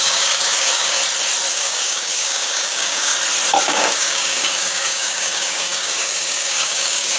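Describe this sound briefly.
Curry spice paste sizzling in a non-stick frying pan as it is fried down until cooked.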